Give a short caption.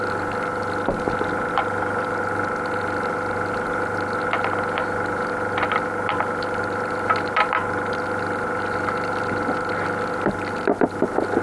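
Steady hum of a pressure washer pumping water into a hyperbaric test chamber to raise the pressure. Over it come scattered sharp clicks and knocks.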